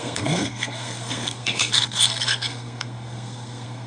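Scattered small clicks and taps as two rechargeable hand warmers are handled, over a steady low hum. Two clicks close together, about two seconds in, are the loudest.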